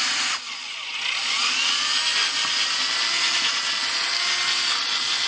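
Drill running slowly in reverse, its bit spinning against a badly stripped screw head, so the screw barely turns. The motor speeds up with a rising whine, eases off about half a second in, then speeds up again and runs steadily.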